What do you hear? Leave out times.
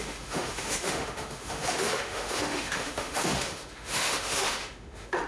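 Cardboard packaging being handled: the flaps and a cardboard insert of a carpet cleaner's shipping box pulled and lifted, with irregular rustling and scraping and a few sharp knocks.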